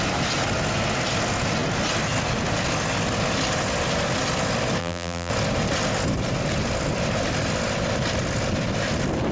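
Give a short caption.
Freeman 270 two-tie side-feed hay baler running while baling a windrow: its engine and plunger make a steady mechanical clatter of fast, close-spaced knocks over the running tractor.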